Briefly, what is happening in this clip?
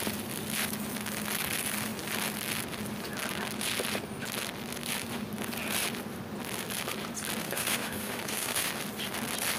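Shaving foam being rubbed between the hands and worked close to the microphone.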